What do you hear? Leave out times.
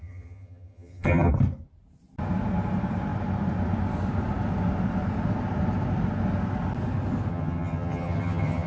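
Fish simmering in a vinegar broth in a steel frying pan, a steady bubbling hiss.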